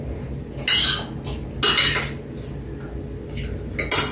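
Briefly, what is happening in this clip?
Metal fork and spoon clinking and scraping on a ceramic plate as pasta is twirled, with three louder scrapes and clinks.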